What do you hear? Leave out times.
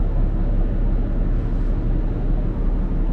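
Passenger ferry's engines running with a steady low rumble and hum.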